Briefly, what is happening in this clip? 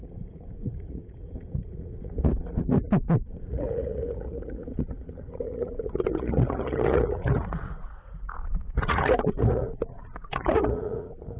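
Muffled underwater noise picked up by a camera mounted on a speargun: a steady low rumble of water moving past, broken by scattered sharp knocks and clicks from the gun and the camera housing.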